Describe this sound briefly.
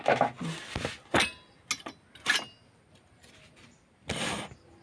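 Stainless steel kitchen bowls and utensils being handled: scattered clicks and knocks.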